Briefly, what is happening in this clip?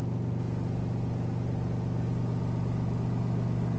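Electrolux EWT1567VIW top-loading washing machine spinning.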